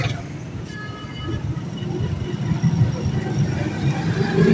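A steady low engine rumble that rises a little in pitch near the end, with faint voices in the background.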